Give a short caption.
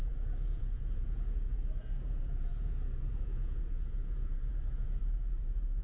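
Double-decker bus heard from on board as it drives along: a steady low rumble of engine and road noise.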